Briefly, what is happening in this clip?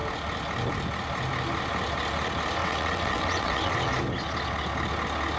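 Heavy three-axle dump truck's diesel engine running steadily, with an even hiss over a low drone.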